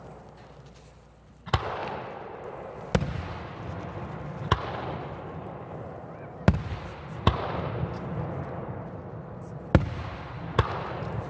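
Aerial firework shells bursting overhead: about eight sharp bangs a second or two apart, starting about a second in, each followed by a rolling echo.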